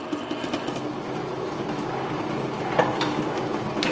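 Large planetary stand mixer running, its beater creaming butter and powdered sugar in a steel bowl: a steady motor hum, with two short knocks near the end.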